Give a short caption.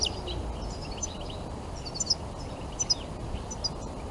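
Small songbirds chirping.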